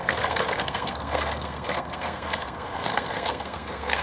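Remote-control toy car driving over rough concrete, its small electric motor running and its wheels grinding along, starting a moment in.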